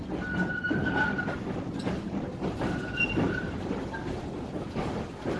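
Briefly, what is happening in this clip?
Tatra-Yug K1M8 tram running on its line, heard from inside the passenger car: a steady rumble of wheels on rail with frequent knocks over joints.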